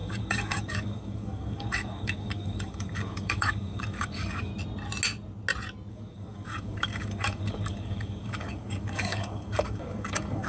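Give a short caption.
Metal fork stirring runny slime mixture in a glass baking dish, clinking and scraping against the glass in irregular sharp ticks, with wet stirring sounds, as the mixture thickens into slime. A low steady hum runs underneath.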